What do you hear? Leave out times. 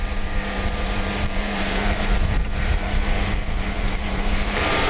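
Heavy truck's diesel engine running steadily at a constant speed: an even hum over a rough low rumble.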